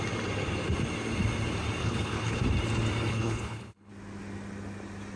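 Engine lathe running, spinning a long steel pipe against the cutting tool: a dense, steady machining noise with a few knocks. About three and a half seconds in it cuts off suddenly, giving way to a quieter, low, steady hum.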